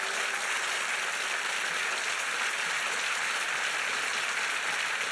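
Studio audience applauding steadily after a dance performance.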